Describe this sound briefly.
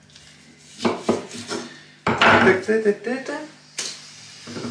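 Cooking pot, lid and metal utensils clattering.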